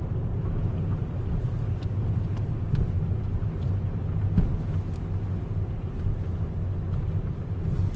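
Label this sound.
car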